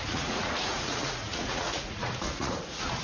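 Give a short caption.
Bubble wrap and plastic film crinkling and rustling, with cardboard flaps scraping, as a large wrapped parcel is unpacked by hand. Dense crackle full of small pops and clicks throughout.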